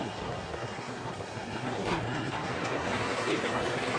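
Wind buffeting the microphone and choppy sea water splashing around a moving boat, with a boat motor running low underneath.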